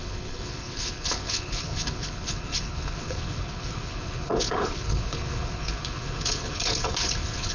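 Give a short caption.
Scattered light clicks and taps of barber's tools and items being handled at the counter.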